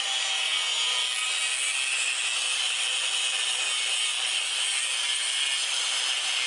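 Angle grinder with a cutting disc cutting through steel on a car's underbody: a steady high-pitched whine of the disc biting into the metal, unbroken throughout.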